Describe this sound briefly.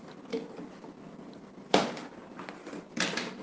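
Small metal clicks, scrapes and clinks as a screwdriver takes out a screw and the sheet-metal back cover of an exhaust fan's motor is handled.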